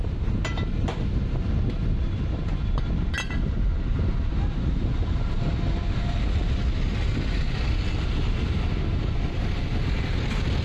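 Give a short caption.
Steady low rumbling noise.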